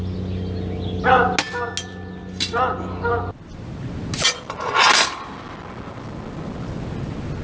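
Steel knock-down fox target hit by an air-gun pellet and falling over: two sharp metallic cracks less than a second apart, the second the loudest, with a short ring.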